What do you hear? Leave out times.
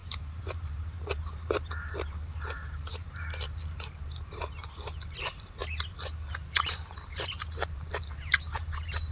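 A person chewing and crunching mouthfuls of spicy Thai papaya salad with rice noodles and boiled vegetables, many small irregular crunches and mouth clicks, over a steady low hum.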